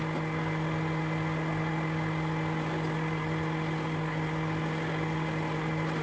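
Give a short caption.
Electric motor of a homemade horizontal boring machine running with a steady hum while its drill bit bores into a linden-wood board, with an occasional faint click.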